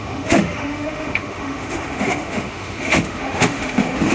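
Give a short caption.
Cardboard box being opened by hand: tab flaps pulled free and the lid slid off, cardboard scraping and rustling with a few sharp knocks.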